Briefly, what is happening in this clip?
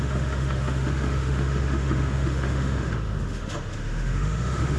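Heavy diesel engine of a tracked land-clearing machine running steadily under work while raking.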